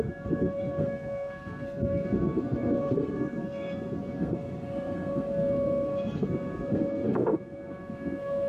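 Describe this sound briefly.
Federal Signal Modulator 4016 outdoor warning siren sounding a steady dual-tone Alert, held at one pitch without rising or falling, during its weekly test.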